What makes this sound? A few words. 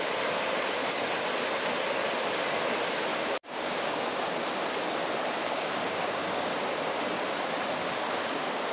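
running water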